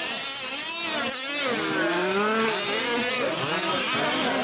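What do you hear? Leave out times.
Several 1/5-scale RC off-road trucks' small two-stroke gasoline engines racing together, their overlapping revs rising and falling in pitch as they accelerate and brake around the track.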